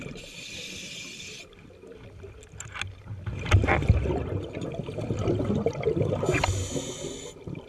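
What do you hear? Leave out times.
Scuba diver breathing through a regulator underwater, over about five breaths.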